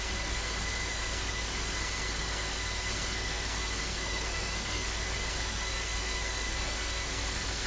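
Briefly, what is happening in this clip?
Steady electrical hiss with a faint high whine and a low hum, unchanging throughout, with no other sound in it: the noise of an open recording input with nobody speaking.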